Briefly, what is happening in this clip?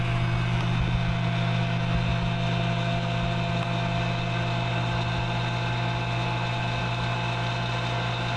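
Chamber vacuum sealer's pump running with a steady hum, drawing the air out of the chamber and a bag of herring before the seal.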